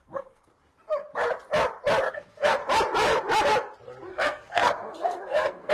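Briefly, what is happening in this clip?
Several dogs barking loudly and repeatedly.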